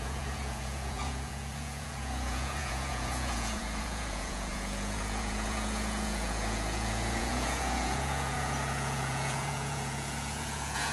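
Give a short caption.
Heavy diesel engine of earthmoving machinery running steadily under load, its pitch dipping and recovering several times.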